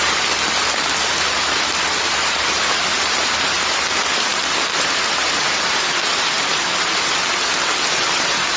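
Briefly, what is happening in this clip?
Steady rain: an even hiss of falling rain with faint scattered drop ticks, holding a constant level throughout.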